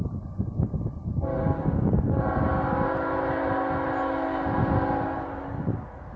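Multi-chime air horn of the approaching CSX freight's lead GE ET44AH locomotive, sounding one long blast of about four seconds. The blast starts thin and fills out to the full chord about a second later. Gusty wind buffets the microphone throughout.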